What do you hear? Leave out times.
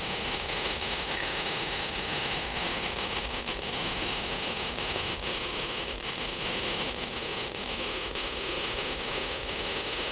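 MIG welding arc from a TOPGUN MIG 315VS single-phase welder laying a bead on steel.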